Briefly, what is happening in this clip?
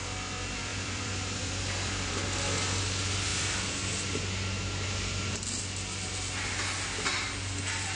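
Electric arc welding on a steel frame held in a jig: the arc crackles and sizzles in spells, with short breaks between welds, over a steady low hum.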